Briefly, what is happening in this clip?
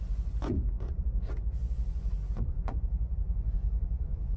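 2024 Mercedes-AMG G63's 4.0-litre biturbo V8 running steadily with a low rumble.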